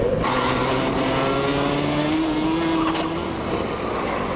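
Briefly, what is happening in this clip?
Go-kart engines at racing speed, heard onboard with wind on the microphone.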